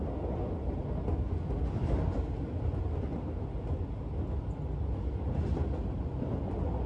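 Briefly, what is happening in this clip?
Keisei 3400 series electric train running at speed, heard from inside the car by the doors: a steady rumble of wheels on rail, with the clickety-clack of occasional rail joints.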